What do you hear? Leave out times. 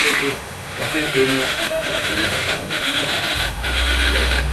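Insects buzzing steadily in a dense chorus, with brief regular dips.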